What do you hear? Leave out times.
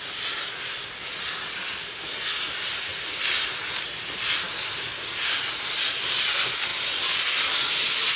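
Harz narrow-gauge steam locomotive working hard as it approaches and passes.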